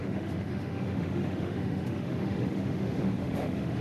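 Steady, loud drone of the Eschlböck Biber 84 high-volume wood chipper and its truck running, heard from inside the crane operator's cab.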